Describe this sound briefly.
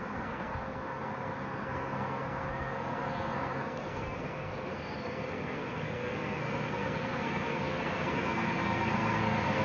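Bus engines running and moving off.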